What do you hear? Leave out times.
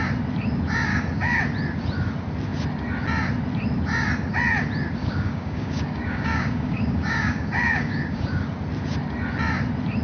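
A flock of house crows cawing, short calls coming again and again, often close together or overlapping.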